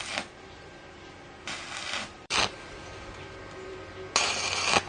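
Stick-welding arc crackling in four short bursts, each a fraction of a second long, with a low steady hum between them.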